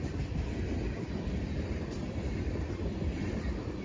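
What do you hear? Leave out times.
Loaded coal hopper cars of a freight train rolling past.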